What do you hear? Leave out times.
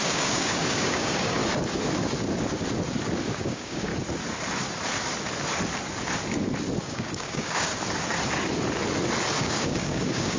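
Wind rushing over the microphone of a camera moving at skiing speed, mixed with the hiss and scrape of skis on packed snow. It is a continuous loud noise that briefly eases and surges a few times.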